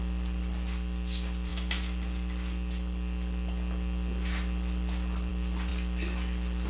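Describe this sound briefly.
Steady electrical mains hum, with a few faint knocks and rustles of handling scattered over it.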